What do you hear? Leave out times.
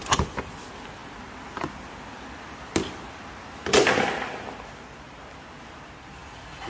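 Tools and metal parts being handled during combine servicing: five separate knocks and clanks.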